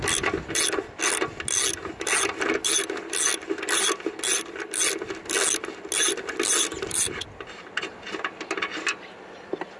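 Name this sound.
ratchet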